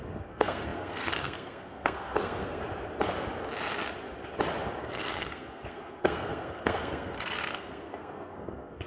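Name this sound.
fireworks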